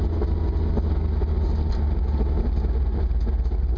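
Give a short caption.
Porsche 914 2.0-litre flat-four on dual Weber carburettors, heard from the cockpit of a Ritter VW buggy under way.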